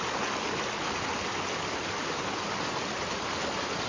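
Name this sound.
stream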